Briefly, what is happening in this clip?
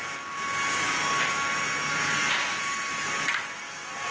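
Multi-blade rip saw running and cutting timber: a loud, steady whine of the blades through the wood.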